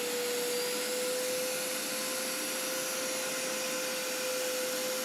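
Hoover Power Scrub Elite carpet cleaner's suction motor running steadily, a constant rush of air with a steady whine, as its hose tool extracts liquid.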